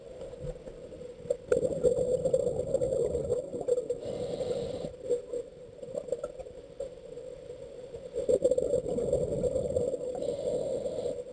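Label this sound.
diver breathing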